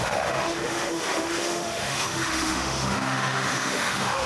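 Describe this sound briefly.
Electric Mikado Logo 700 XXtreme RC helicopter flying 3D aerobatics: its main rotor blades swoosh and its Kontronik Pyro motor whines, the sound sweeping up and down in pitch again and again as the helicopter manoeuvres.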